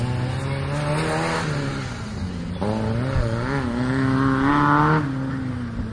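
Off-road 4x4's engine revving, its pitch rising and falling as the throttle is worked, climbing highest about four to five seconds in before dropping back.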